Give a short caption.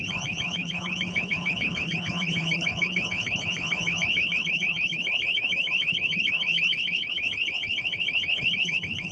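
A high, fast-warbling siren tone, held steady the whole time.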